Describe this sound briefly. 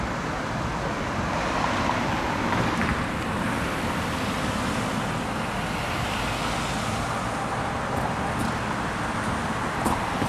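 City street traffic: cars passing one after another, each a swell of tyre and engine noise.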